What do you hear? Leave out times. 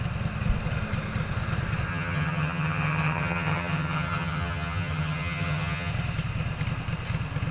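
Harley-Davidson Sportster 883 V-twin, bored out with a 1250 cc kit, running under way on a custom chopper, a steady deep rumble.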